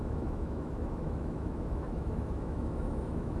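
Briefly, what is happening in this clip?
Steady low rumble of a car driving at road speed: engine and tyre noise heard from inside the cabin.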